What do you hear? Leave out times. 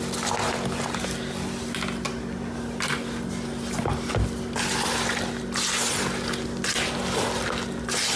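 A spatula stirring a chunky fruit salad in cream in a plastic bowl: irregular wet squishing and scraping strokes. A steady low hum runs underneath.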